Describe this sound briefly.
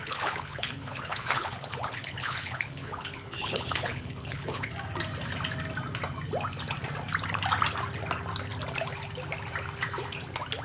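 Shallow water splashing and trickling as a crowd of small fish churns the surface, with many small splashes and a steady low hum underneath.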